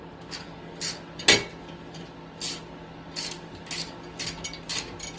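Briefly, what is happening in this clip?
Hand ratchet wrench clicking as the mounting bolts of a new front wheel hub bearing assembly are run in and tightened.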